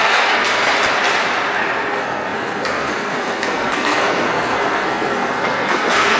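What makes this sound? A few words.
ice skates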